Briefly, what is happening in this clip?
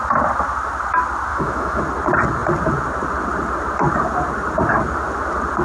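Wooden spoon stirring and knocking against a cooking pot on a camp stove, irregular knocks and scrapes with a few clinks of utensils on the table, over the steady hiss of the gas burner.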